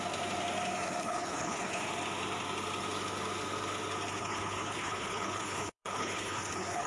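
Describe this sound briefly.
Tractor-driven wheat thresher running at full speed.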